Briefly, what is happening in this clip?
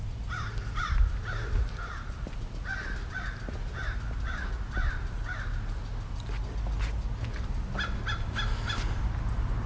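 A bird calling over and over: a run of about ten harsh calls.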